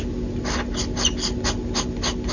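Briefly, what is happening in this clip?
Faber-Castell Black Edition coloured pencil scratching on paper in short, quick, repeated strokes as it works colour in small circles. Faint, over a low steady hum.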